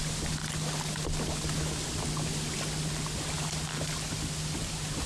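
A boat's engine droning steadily at one low pitch, fading near the end, with scattered small clicks and splashes over it.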